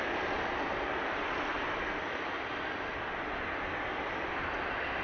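Jet engines of a twin-engine widebody airliner running as it rolls along the runway: a steady rushing jet noise.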